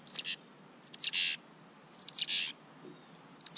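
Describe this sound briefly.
Small backyard songbirds calling at a winter feeder: five short bursts, each a quick run of high notes sliding downward.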